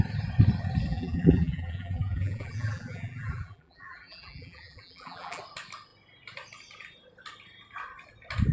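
Handling noise from fitting a high-pressure hose to a pressure washer's outlet coupling: knocks and bumps against the plastic housing over a low rumble for about four seconds, then quieter scattered clicks.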